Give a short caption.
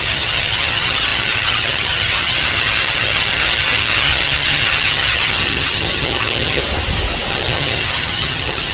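Rain falling steadily in a constant hiss.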